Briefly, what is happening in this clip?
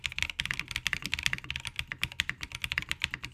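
Fast, continuous typing on a FreeBird TKL mechanical keyboard with a top-mounted POM plate and PBT keycaps.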